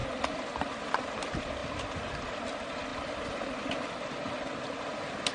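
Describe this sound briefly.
Small creek running over rocks: a steady rush of water, with a few faint clicks through it.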